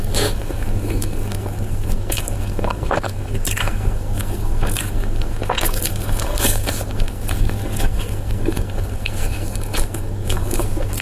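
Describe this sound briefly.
Close-miked biting and chewing of square chocolate 'iceberg lava' desserts: repeated sharp crunches and crackles as the set chocolate breaks, with the paper wrapper crinkling as it is peeled back. A steady low hum runs underneath.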